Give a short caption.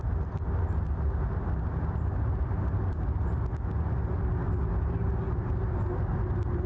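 A loud, steady engine drone with a low hum.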